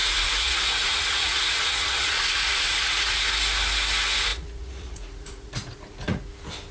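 Airbrush spraying flat black acrylic paint: a steady hiss of air and paint that cuts off suddenly about four and a half seconds in. After it, a few light clicks and one sharper tap as the small masked part is handled.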